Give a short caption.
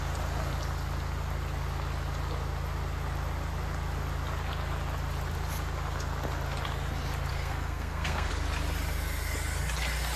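Engine of a high-pressure drain jetter running steadily while its jetting hose is worked in a storm-water pit.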